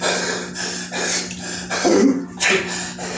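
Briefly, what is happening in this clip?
A boy breathing hard in short, uneven gasps.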